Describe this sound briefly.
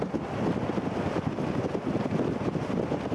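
Steady wind rush and road noise from a vehicle driving at speed, with wind buffeting the microphone.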